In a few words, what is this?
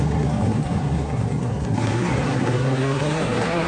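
car engine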